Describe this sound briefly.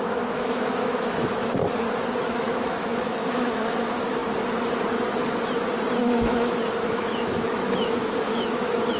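Honeybee colony buzzing steadily in an open hive, a even hum that holds throughout.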